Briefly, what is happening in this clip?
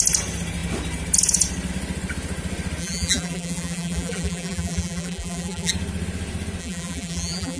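Caged blue nuthatch calling.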